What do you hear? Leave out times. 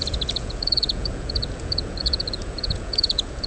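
Oriental greenfinches (kawarahiwa) giving their short chirping contact calls, a steady stream of high notes, often in quick runs of two to four, from several feeding birds, picked up close through a parabolic microphone.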